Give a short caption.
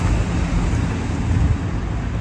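Road traffic.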